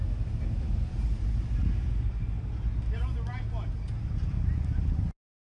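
A vehicle engine idling with a low, steady rumble. A person's voice is heard briefly a little past halfway, and all sound cuts off abruptly near the end.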